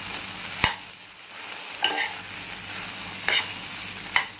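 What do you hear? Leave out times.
Shredded chicken, onion and capsicum sautéing and being stirred in a steel pan: a steady sizzle with frequent irregular clicks and scrapes of the stirring utensil against the pan.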